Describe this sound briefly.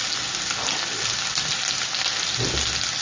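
Diced potatoes sizzling in hot oil in a kadai, stirred with a wooden spatula.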